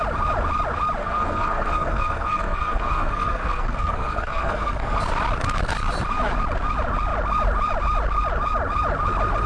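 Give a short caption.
Police car sirens sounding in a fast, steady warble throughout, over a low rumble of road and engine noise.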